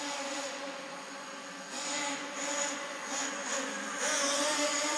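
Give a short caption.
Kyosho Fazer FXX radio-controlled car's small nitro engine running through its aftermarket exhaust, the pitch rising and falling as the throttle is worked.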